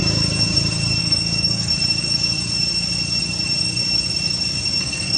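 Steady high-pitched insect drone, two unchanging shrill tones, with a low hum underneath that fades out about two seconds in.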